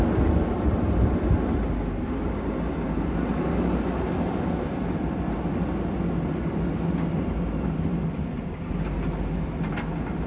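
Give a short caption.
JCB backhoe loader's diesel engine running steadily as the machine drives along a gravel riverbed track, heard at a distance.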